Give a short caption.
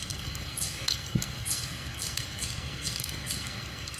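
Wood campfire crackling, with irregular sharp pops.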